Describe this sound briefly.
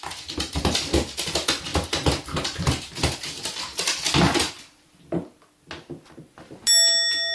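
A carrion crow splashing in a small plastic bucket of water and tipping it over.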